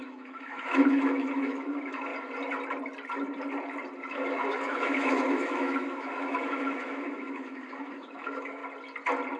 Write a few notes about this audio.
Recorded with a stereo pair of JrF contact mics taped to metal sea stairs into a Sound Devices MixPre-3.